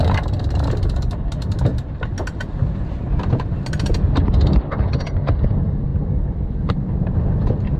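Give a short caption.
Sailboat winch being cranked with a winch handle while reefing the mainsail, its pawls clicking in a run of sharp ticks. Steady wind and sea noise from strengthening wind and waves runs underneath.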